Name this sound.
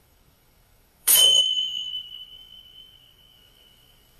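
tingsha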